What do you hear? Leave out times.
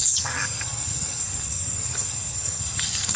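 Outdoor ambience.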